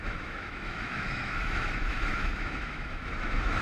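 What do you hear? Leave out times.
Skis hissing and scraping over hard-packed groomed snow, with wind buffeting the microphone.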